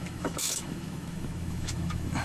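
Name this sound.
wrench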